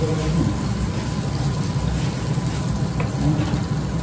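Flour-dusted whole sea bass frying in oil in a large pan: a steady sizzle.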